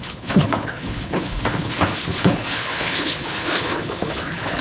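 Polystyrene foam packaging rubbing and scraping against a cardboard box as the packed espresso machine is lifted out, with a few soft knocks.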